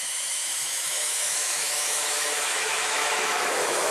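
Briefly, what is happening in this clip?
ScotRail Class 380 Siemens Desiro electric multiple unit running in and slowing for the station.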